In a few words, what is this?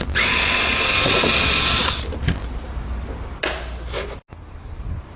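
cordless drill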